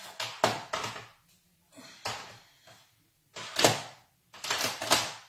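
Stamping supplies being picked up and handled: a run of short knocks, clacks and rustles, the loudest about three and a half seconds in.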